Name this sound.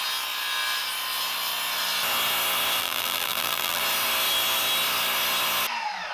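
mitre saw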